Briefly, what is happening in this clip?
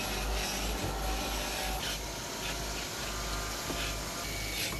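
Belt-driven wood lathe running, with a hand chisel scraping and cutting spinning wood and wood shavings flying.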